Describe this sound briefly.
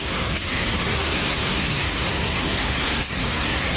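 Juansi Waterfall's falling water, a steady, unbroken rush.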